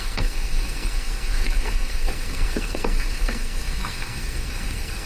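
Ambient sound aboard a kayak on the sea: a steady low rumble of wind and water with a scattering of light clicks and knocks, the sharpest about half a second in and a cluster around three seconds in.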